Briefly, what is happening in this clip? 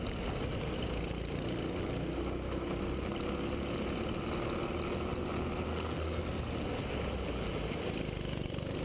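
Honda-engined Cadet kart's single-cylinder four-stroke engine running continuously at racing speed on track, its pitch rising and falling through the corners and straights.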